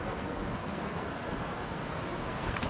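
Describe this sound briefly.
Ocean surf washing steadily on the shore, with wind buffeting the microphone.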